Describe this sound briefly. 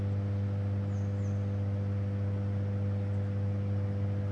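Steady electrical hum of a hydroelectric power station, a deep constant tone with several evenly spaced higher overtones over a soft rushing background. Faint short high chirps come and go now and then.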